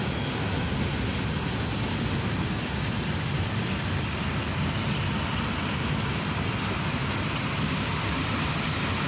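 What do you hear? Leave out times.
Manifest freight train's cars rolling past: a steady rumble of steel wheels on the rails.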